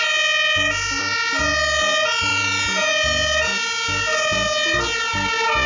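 Fire engine's two-tone siren sounding, a high and a low note alternating steadily about once a second.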